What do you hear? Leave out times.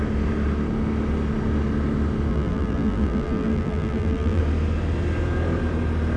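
ATV engine running steadily at low road speed, heard from the rider's seat, its pitch easing off and picking up again a few times with the throttle.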